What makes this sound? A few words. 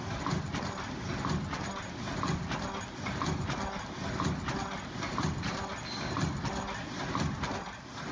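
paper cup machine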